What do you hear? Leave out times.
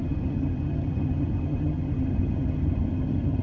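Airbus A320 cabin noise during the climb-out: a steady jet-engine and airflow rumble, heavy in the low end, with a few faint steady whines above it.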